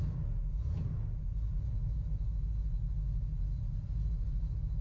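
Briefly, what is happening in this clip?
Chevrolet crew cab pickup's engine idling just after a cold start, heard from inside the cab as a steady low rumble.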